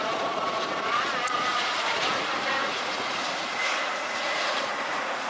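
Airbus A320 airliner's jet engines on landing approach: a steady roar with a whine of engine tones on top.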